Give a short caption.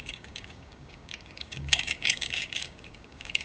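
Hard plastic clicking and clattering as a small plastic doll is fitted into a clip-on plastic dress over a tub of plastic beads, with the beads rattling under the hands.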